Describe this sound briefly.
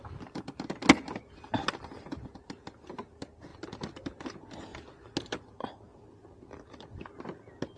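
Plastic engine-bay covers and clips being worked loose and lifted by hand: irregular clicks, taps and knocks.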